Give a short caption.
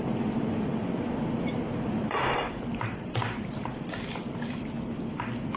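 A bare hand mixing oiled, seasoned chicken pieces in a disposable foil tray.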